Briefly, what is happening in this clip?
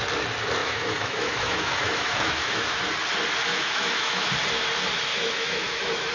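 O scale model train running on the layout track.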